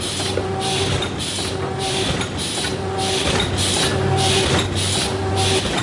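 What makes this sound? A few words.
paper bowl machine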